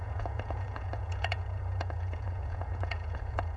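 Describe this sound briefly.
Bicycle rolling over a wooden boardwalk: a steady, loud low rumble of wind and tyres.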